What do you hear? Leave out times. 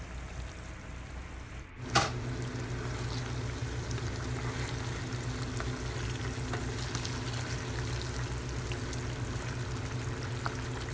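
Green mango pickle in a thick syrupy liquid simmering and sizzling in a nonstick pan on medium heat, with occasional light scrapes of a wooden spatula stirring it so it doesn't stick to the bottom.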